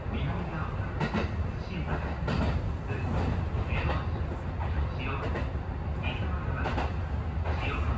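Kintetsu express train running at speed, heard from inside at the front of the car: a steady low rumble of wheels on rail, with a sharp clack every second or so as the wheels pass rail joints.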